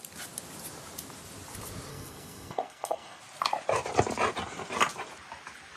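A yellow Labrador making short whining sounds several times, beginning about halfway through; before that only faint background noise.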